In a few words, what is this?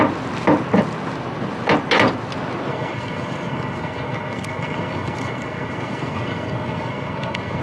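mounting bracket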